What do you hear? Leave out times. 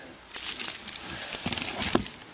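Crumpled brown packing paper rustling and crinkling as it is pulled about by hand, in two spells.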